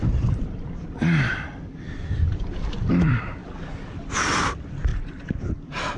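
A man grunting and blowing out hard with effort while fighting a big fish on a heavily bent rod: two short grunts falling in pitch, then two sharp breathy exhales.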